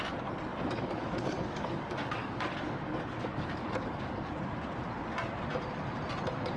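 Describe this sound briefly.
Fowler B5 steam road locomotive on the move, towing a four-wheeled wagon: a steady mechanical rumble and clatter from its wheels and motion, with a scattering of irregular knocks.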